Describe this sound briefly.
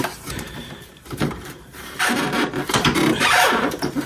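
Plastic parts of a refrigerator's condenser fan assembly being handled with gloved hands: scattered clicks, taps and knocks with a few stretches of scraping and rubbing as the plastic cover and the fan motor bracket are worked loose.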